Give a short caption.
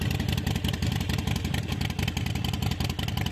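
Harley-Davidson Forty Eight's air-cooled 1200 cc Evolution V-twin running through Vance & Hines Short Shots staggered exhaust, heard close to the tips: a steady idle.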